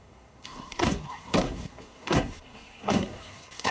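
Car doors being shut one after another, about five separate thunks in four seconds.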